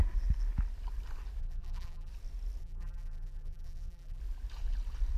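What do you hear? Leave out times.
A hooked bass splashing and thrashing at the water's surface as it is reeled in close to the bank, over a low rumble of handling noise.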